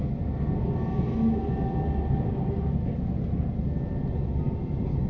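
Steady running noise inside a Kawasaki Heavy Industries C151 metro train (GTO-VVVF variant) in motion: an even rumble of wheels on track, with a faint steady whine from the traction motors.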